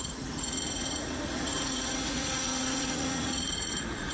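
A level-crossing warning bell rings in a repeating on-off pattern as a diesel railcar passes close by. The train's running noise swells in the middle.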